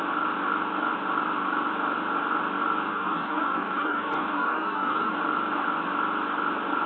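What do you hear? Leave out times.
A steady hum with hiss, unchanging throughout, with no distinct events.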